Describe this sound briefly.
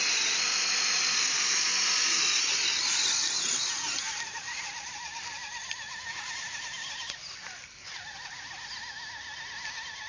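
Electric motor and gears of a radio-controlled scale crawler truck whining under throttle as its wheels spin in mud.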